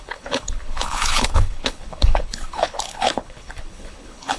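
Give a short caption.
Close-miked eating of chocolate whipped cream and a fresh strawberry: a dense, irregular run of wet mouth clicks and chewing.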